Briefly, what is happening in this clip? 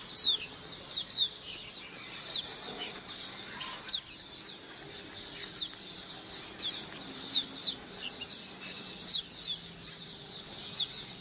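A caged flock of white-eyes (pleci) chattering continuously. A dense stream of high, quick, falling chirps runs throughout.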